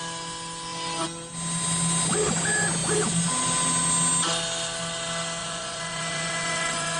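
CNC router spindle running a slot cutter through the edge of a UHMW plastic plate: a steady high machine whine with cutting noise. The sound drops out briefly about one and a half seconds in and there is a sharp click near the middle.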